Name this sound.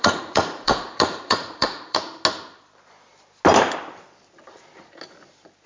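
hammer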